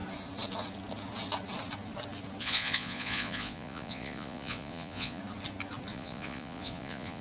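Close-miked chewing of soft, sauce-dipped shellfish meat: wet squishy mouth clicks and smacks, busiest about two and a half seconds in. A faint steady low hum runs underneath.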